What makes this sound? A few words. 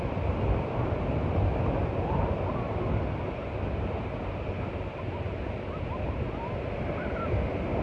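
ocean waves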